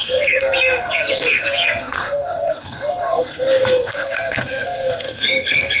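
Birds chirping and calling throughout, with a few sharp snaps as the tough outer bracts are pulled off a banana flower.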